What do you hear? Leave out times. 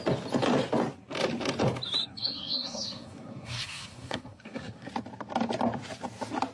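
Hands working on car parts: scattered plastic clicks, knocks and rustling as an air filter element and plastic covers are handled and a screwdriver is turned.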